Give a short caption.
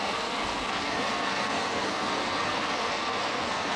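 Cylinder-mounted gas torch burning with a steady hiss as its blue flame heats the seam of a sheet-metal fuel tank for soft soldering.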